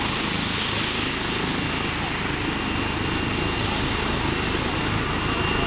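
Airbus EC135 P2+ helicopter's twin Pratt & Whitney Canada PW206B turboshaft engines and main rotor running steadily on the ground before lift-off, with a steady high turbine whine over the rotor noise.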